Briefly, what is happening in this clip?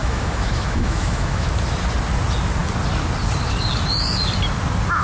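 Bird calls over a steady low background noise.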